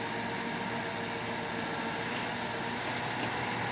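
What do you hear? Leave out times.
Massey Ferguson 375 tractor's four-cylinder diesel engine running steadily while it powers a backhoe attachment digging and loading soil.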